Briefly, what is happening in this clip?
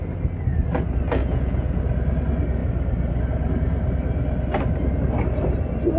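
Harley-Davidson touring motorcycle's V-twin engine running steadily at an easy pace downhill, a low even rumble with road and wind noise, and a few short clicks.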